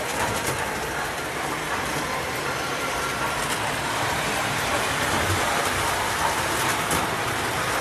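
Model trains running on the layout's track, a steady rolling whir with a few faint clicks.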